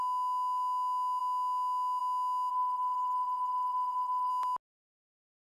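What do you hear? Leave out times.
1 kHz line-up reference tone, the test signal played with colour bars for setting audio levels.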